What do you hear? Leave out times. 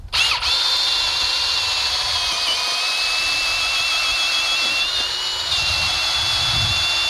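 Hart cordless drill spinning a 7/8-inch auger bit down into the soil.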